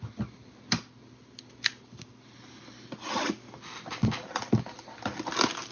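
A few taps and knocks of a cardboard trading-card box being handled, then plastic shrink-wrap being torn and crinkled off the box from about halfway through, with sharp snaps of the plastic.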